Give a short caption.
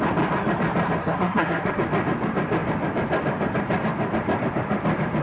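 Distant steam locomotive running.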